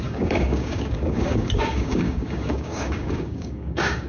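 Handling noise of a cardboard box, its moulded pulp insert and plastic wrap: scattered rustles and light knocks as an airsoft rifle is lifted out and set down, with a sharper knock about three and a half seconds in.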